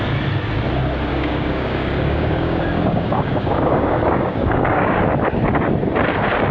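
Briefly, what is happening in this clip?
A motorbike riding through city traffic, heard from the rider's camera: a steady low engine drone mixed with road and traffic noise.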